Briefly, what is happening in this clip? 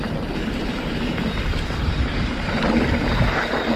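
Wind buffeting the microphone over the rolling noise of a Canyon Torque full-suspension mountain bike's tyres on a dirt forest trail, with a few small knocks from the bike, growing gradually louder as it picks up speed.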